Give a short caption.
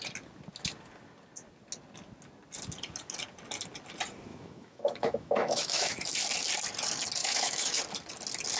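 Clear plastic packaging bags being handled and torn open.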